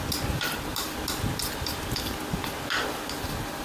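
Chopsticks clicking against a ceramic bowl while picking up noodles, a quick run of light ticks about three a second, with one louder ringing clink about two and a half seconds in.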